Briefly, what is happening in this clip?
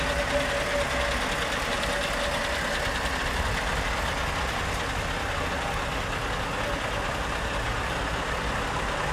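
Scania R580 truck's 16-litre V8 diesel engine running steadily at low revs.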